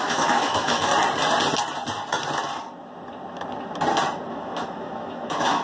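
Wire bingo cage turned by its hand crank, the balls rattling and clattering inside for about three seconds before it stops. A few light clicks follow as a ball is taken out.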